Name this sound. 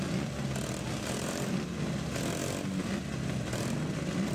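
motorcycle engine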